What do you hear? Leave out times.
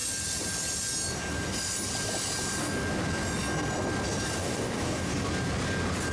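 Canadian Pacific freight cars rolling steadily past at close range: wheels squealing and clattering over the rails in an irregular rhythm as each car goes by, with a steady high-pitched tone over the rumble.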